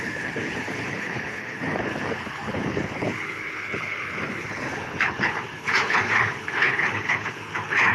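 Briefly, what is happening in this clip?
Kobelco SK200-8 hydraulic excavator working: its diesel engine and hydraulics run steadily.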